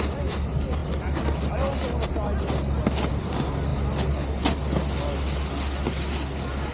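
Wind rumbling on a helmet-mounted camera's microphone as a snowboarder rides over packed snow, with scattered small clicks and scrapes and faint voices of people around.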